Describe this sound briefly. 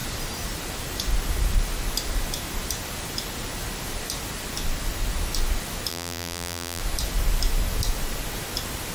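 Computer mouse clicking at an irregular pace, about twenty sharp clicks in all, with a few stretches of low, dull rumble underneath.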